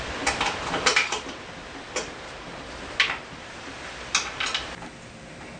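Hand tools and small metal parts clinking and tapping during reassembly of an outboard motor: a handful of short, sharp metallic clinks, several close together about a second in, then single ones every second or so.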